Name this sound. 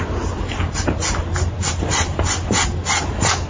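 footsteps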